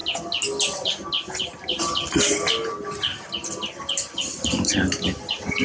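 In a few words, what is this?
bird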